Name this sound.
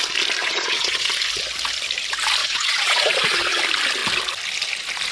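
water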